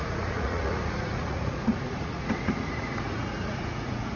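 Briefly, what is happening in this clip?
Scattered sharp clicks and knocks over a steady low background hum.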